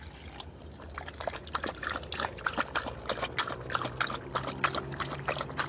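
Belgian Malinois lapping water from a bowl: a run of quick, irregular wet laps, starting about half a second in.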